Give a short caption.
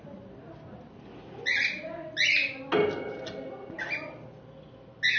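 African grey parrots squawking.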